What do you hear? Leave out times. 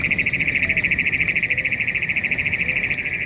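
A steady, high-pitched trilling chorus of calling animals.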